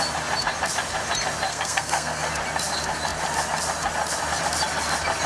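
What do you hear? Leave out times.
Heavy diesel engine of a construction machine running steadily with a fast, even throb.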